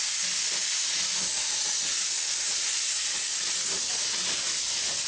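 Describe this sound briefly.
Steam hissing steadily from an LB&SCR A1X Terrier tank engine, No. W11, as it moves slowly along the platform.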